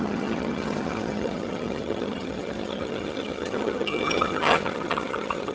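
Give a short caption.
Electric mountain bike rolling along a rough path: a steady rumbling tyre and rattle noise from the bike, with a few sharp clicks and knocks.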